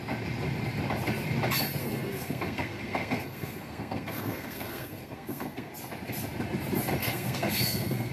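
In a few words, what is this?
train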